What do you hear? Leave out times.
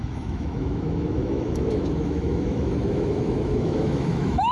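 Fire engine siren responding code 3. Engine and traffic rumble comes first.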